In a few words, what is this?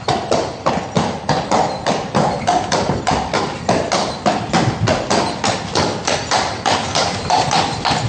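horse hooves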